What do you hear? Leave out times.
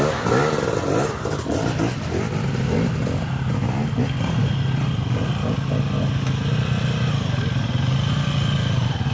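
Enduro dirt bike engines revving hard over and over, the pitch rising and falling as the riders throttle through deep mud and water one after another.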